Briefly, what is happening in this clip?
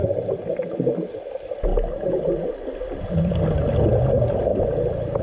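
Diver breathing through a regulator underwater.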